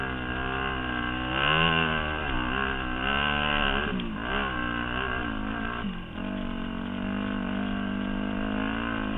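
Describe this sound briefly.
2002 Yamaha YZ250F's four-stroke single-cylinder engine carrying the dirt bike along a trail, its pitch rising and falling over and over as the throttle is worked and the gears are changed.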